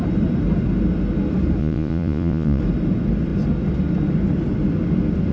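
Steady low rumble of a Boeing 737-800's CFM56 engines, heard inside the cabin as the jet taxis at low power onto the runway. There is no spool-up to takeoff thrust.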